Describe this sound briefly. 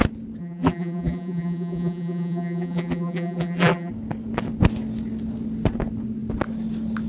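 Irregular sharp taps, typical of a finger or stylus tapping and drawing on a phone's touchscreen close to its microphone, over a steady low hum.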